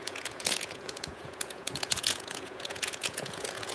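Plastic packets crinkling as they are handled, a run of irregular small crackles and clicks.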